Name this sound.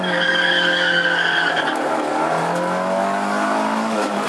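rally car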